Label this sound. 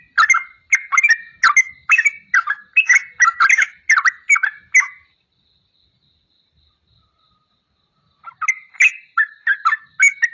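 bulbul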